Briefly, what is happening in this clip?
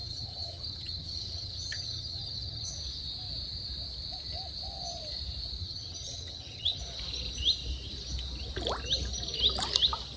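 Rural outdoor ambience: a steady high-pitched insect drone.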